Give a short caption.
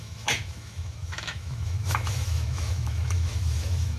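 Scattered metallic clinks and taps of hand tools against the parts of a small lawnmower carburetor held in a bench vise as it is taken apart, over a steady low hum.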